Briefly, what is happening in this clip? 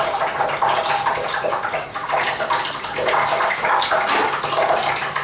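Water running from the tap into a bathtub as it fills: a steady splashing rush.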